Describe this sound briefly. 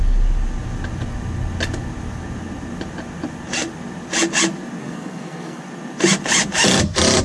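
Cordless drill/driver driving screws into a wooden box frame in short bursts, a few at a time, with low knocks and rumble of the boards being handled between them.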